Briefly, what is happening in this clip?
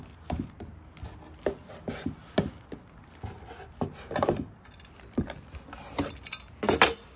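Kitchen scissors snipping a roll of dough into pieces on a wooden board.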